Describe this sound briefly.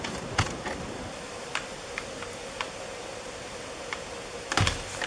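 Ball stylus tapping and scratching over tracing paper laid on leather while lines are traced: faint, irregular sharp ticks.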